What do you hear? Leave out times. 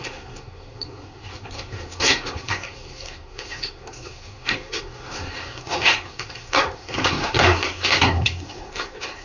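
Irregular clicks, knocks and rubbing from hand work on a plastered wall: a plastic wall socket being pressed into place and wiped with a cloth while wet plaster is smoothed on by hand.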